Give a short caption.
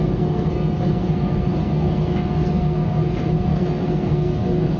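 Steady cabin noise of an Airbus A320 with its engines running, an even rumble carrying several steady hum tones, with a few faint clicks.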